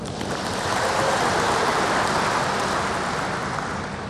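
A large audience applauding, a steady wash of clapping that swells about a second in and eases off near the end.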